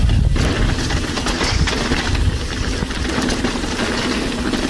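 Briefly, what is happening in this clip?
Mountain bike ridden over a trail, heard from a chest-mounted action camera: constant wind buffeting on the microphone, with tyre rumble and the bike's frame and chain rattling over bumps.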